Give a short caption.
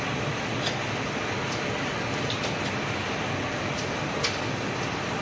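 Kitchen-waste pretreatment machinery running.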